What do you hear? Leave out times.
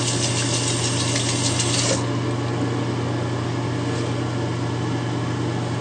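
Gillette ProGlide Power razor's battery vibration motor humming steadily.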